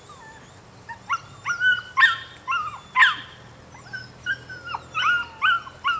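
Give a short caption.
Nine-week-old Belgian Malinois puppy yipping and barking in short clusters of high-pitched calls.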